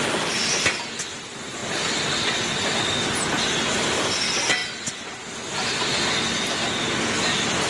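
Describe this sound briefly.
Aluminium ingot casting line machinery running loudly with a continuous metallic clatter and a faint squeal. The noise repeats in a regular cycle.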